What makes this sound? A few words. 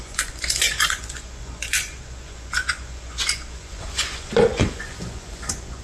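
fork and bowl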